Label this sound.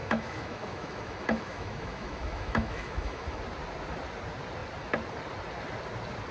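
tabletop knocks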